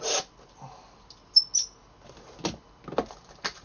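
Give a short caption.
Hands opening a shrink-wrapped box of football cards: a run of irregular clicks and taps on cardboard, with crinkling rustles of the wrapping.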